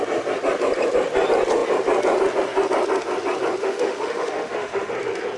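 Garden-railway model train rolling past on outdoor track: a steady running hum with rapid clicking from the wheels over the rails. It is loudest as the coaches pass close, about one and a half to three and a half seconds in, then eases off.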